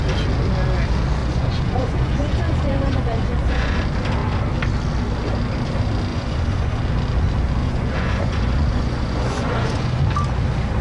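Steady low rumble of a whale-watching boat's engine, with faint background voices of people aboard.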